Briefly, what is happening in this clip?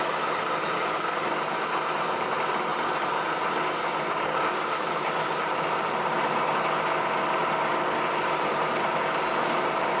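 PP/PE plastic film agglomerator running steadily while plastic film is fed into its drum, its high-speed rotor churning and shredding the film. A constant loud machine hum with several steady tones.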